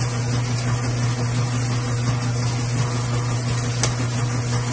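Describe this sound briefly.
Washing machine running: a loud, steady low hum with a few fainter, higher steady tones above it, even and unbroken.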